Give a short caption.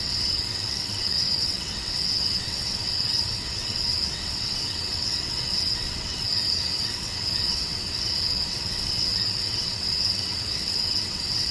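Crickets trilling faintly and steadily in a high pitch, the trill pulsing in the later part, over a low steady hum.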